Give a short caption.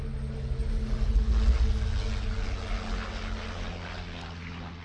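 Propeller-driven aircraft flying past.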